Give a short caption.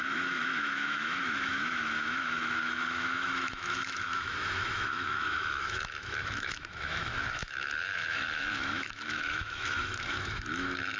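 Suzuki RM-Z450 four-stroke single-cylinder motocross engine heard onboard.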